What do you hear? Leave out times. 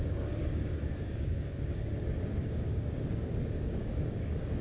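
Snowmobile engine running under way.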